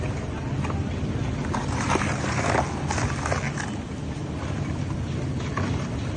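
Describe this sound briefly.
Twin-shaft tyre shredder running: a steady low drone from the drive.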